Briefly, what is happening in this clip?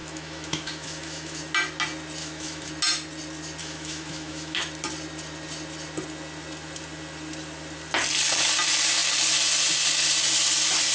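Food sizzling as it fries in a pan, with scattered light clicks of a utensil against the pan.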